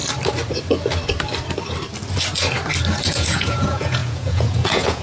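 Close-up eating sounds of a person eating rice by hand: quiet chewing with scattered wet mouth clicks, a few sharper ones about two and a half and five seconds in, over a faint low hum.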